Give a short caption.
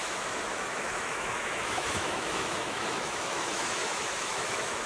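Ocean surf breaking and washing up a sandy beach.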